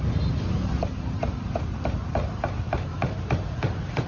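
Cleaver chopping roasted meat on a chopping block: a quick, even run of about a dozen strokes, roughly three a second, each with a short ring.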